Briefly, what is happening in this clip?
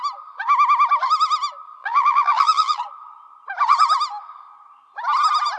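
Common loon tremolo calls: about ten quavering, laughing phrases in a row, the last ones fainter.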